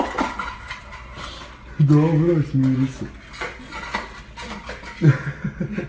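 Metal dog food bowl clattering and scraping on a tile floor in repeated sharp knocks and clinks as a pug puppy pushes its face into it and eats.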